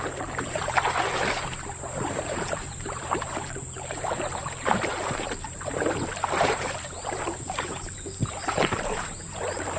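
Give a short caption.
Person in rubber boots wading through a shallow, rock-bottomed slough.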